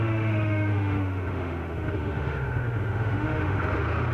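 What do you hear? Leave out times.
Snowmobile engine running along a trail, its pitch rising and falling several times as the throttle is opened and eased off.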